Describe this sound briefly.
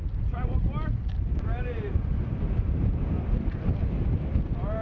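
Strong wind buffeting the microphone, a steady low rumble.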